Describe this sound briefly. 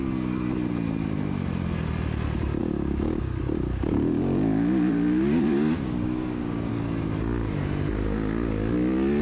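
Yamaha YZ250F four-stroke motocross bike's single-cylinder engine heard from on board, revving up and dropping back again and again as the throttle is opened and shut through the gears.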